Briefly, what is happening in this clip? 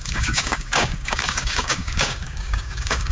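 A pickaxe and small shovels striking and scraping dry, stony ground while digging.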